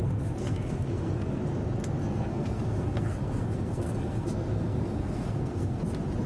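Airbus A350-900 cabin noise: a loud, steady low rumble of the engines and airflow, with a few faint clicks of cabin rattle.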